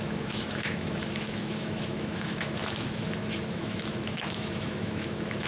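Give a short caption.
Soft slime being stretched, squeezed and kneaded by hand, giving scattered small sticky pops and clicks as air pockets burst.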